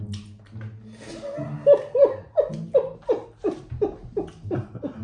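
A woman laughing: breathy giggles, then a run of about ten short falling 'ha' bursts, roughly three a second, that trails off.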